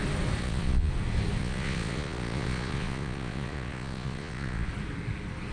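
Cessna 208 Caravan's PT6A turboprop engine and five-bladed propeller running at taxi power: a steady rumble with a hiss, growing a little fainter after about a second.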